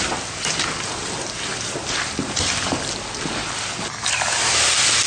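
Chili flakes sizzling and crackling in freshly poured hot oil in a stainless steel bowl as a spoon stirs them, with a few sharp clicks of the spoon against the bowl. The sizzle grows louder about four seconds in.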